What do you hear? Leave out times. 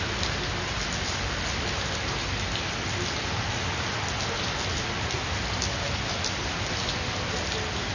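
Steady light rain falling on wet pavement: a constant hiss scattered with many small drop ticks.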